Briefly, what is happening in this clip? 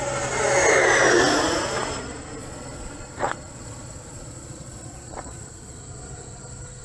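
E-flite Viper 90 mm electric ducted-fan jet passing by.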